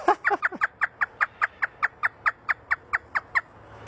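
African grey parrot imitating a hysterical human laugh: a rapid, even string of short 'ha' notes, about six a second, that stops about three and a half seconds in.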